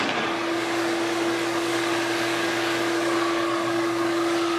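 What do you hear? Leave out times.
ProTeam ProGuard 20 wet/dry vacuum running steadily, a single pitched motor hum over rushing air, as its front-mount squeegee sucks stripping water off a vinyl tile floor.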